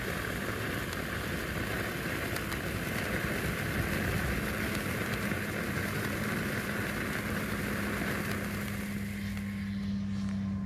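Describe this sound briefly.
Small Weco ground firework fountains burning with a steady rushing hiss of sparks.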